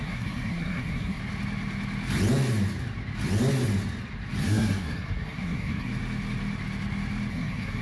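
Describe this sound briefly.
2008 Yamaha R1's inline-four engine idling steadily through an Akrapovic exhaust.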